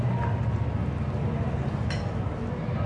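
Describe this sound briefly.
Spoon stirring a thick, wet semolina-and-flour batter with chopped vegetables in a glass bowl.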